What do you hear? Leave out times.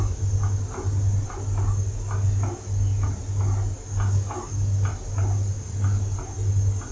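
A spoon stirring thick curry in a pan.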